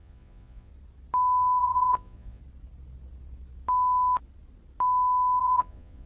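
Censor-style bleep: a steady pure beep tone near 1 kHz that cuts in and out four times, each burst lasting under a second, the last starting just at the end. A faint low rumble lies underneath.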